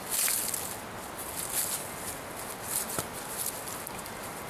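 Dry leaf litter rustling and crackling, with a wooden knock, as the legs of a lashed stick tripod are spread and set down on the forest floor. Three short scratchy bursts, the loudest about half a second in.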